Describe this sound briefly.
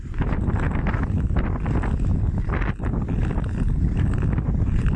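Steady wind noise on the microphone over the hiss and scrape of ice skate blades gliding and pushing off on clear lake ice, with irregular short scrapes and clicks throughout.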